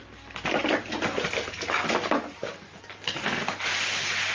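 Plastic packaging crinkling with small knocks of handling, then from about four seconds in a steady rubbing as the plastic-wrapped printer in its foam end caps is drawn out of its cardboard box.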